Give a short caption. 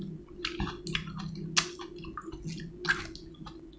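Close, wet chewing and crunching of a mouthful of leafy greens.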